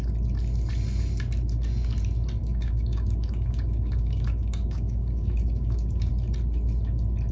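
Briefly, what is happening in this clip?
Two cats eating wet cat food from bowls: steady close-up chewing and smacking with many small ticks of teeth and tongue, a few short bursts of wetter lapping, all over a constant low hum.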